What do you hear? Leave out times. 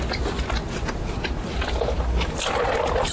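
Close-up eating sounds: crisp bites and chewing of a Nutella croffle topped with cream, with many small clicks.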